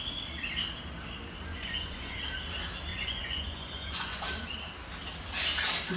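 Steady background chirping of night insects over a low hum, with two brief bursts of rustling about four and six seconds in as two dogs wrestle on a sheet.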